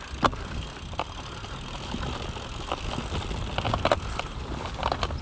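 Mountain bike rolling over rough, dry, hard ground: irregular sharp knocks and rattles from the bike over a steady low rumble of the tyres.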